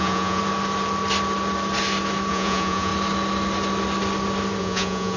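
Supermicro 743TQ-865B-SQ tower server running with its side panel off: a quiet, steady humming from its cooling fans, with a few faint ticks.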